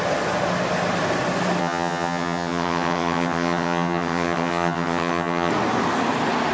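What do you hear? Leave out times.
Double-decker bus engines running and road traffic passing on a wet street: a steady low engine hum over a constant rush of tyre and traffic noise.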